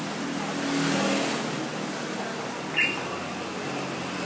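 Busy street traffic noise, swelling as a vehicle passes about a second in. A short, high squeak falling in pitch, the loudest sound, comes about three seconds in.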